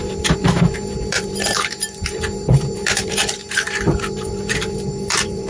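Raw eggs cracked one after another against a glass mixing bowl: a string of sharp taps and shell cracks, with a faint steady hum underneath.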